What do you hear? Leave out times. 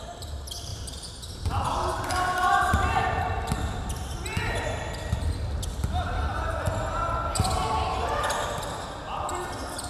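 Basketball being dribbled and bouncing on a gym floor in a large hall, with players calling out to each other.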